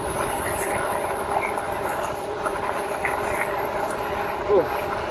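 Steady wind and rolling noise from a RadMini fat-tyre electric bike ridden at about 20 mph on a gravel trail.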